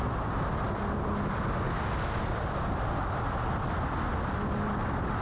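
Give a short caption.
Motorcycle on the move: a steady loud rush of wind and road noise.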